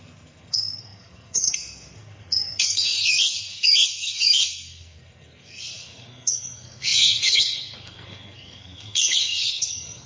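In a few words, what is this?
lovebird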